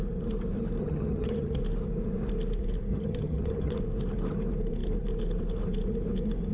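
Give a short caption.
Steady wind rush and road rumble on a camera riding on a bicycle at about 37 km/h, with constant small rattles and ticks from the bike and mount.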